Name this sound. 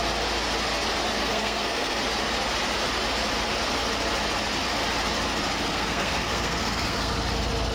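diesel engine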